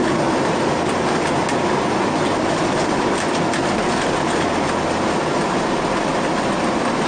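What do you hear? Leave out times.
Interior running noise of a 2004 MCI D4500CL coach with a Caterpillar C13 diesel and Allison automatic transmission, under way: a steady rumble and road noise with a drivetrain whine that climbs slowly in pitch as the coach gathers speed.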